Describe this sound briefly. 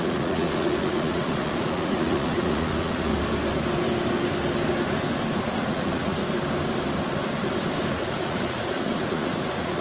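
Ryko SoftGloss Maxx 3 automatic car wash bay running, a loud steady rushing noise with a constant hum in it.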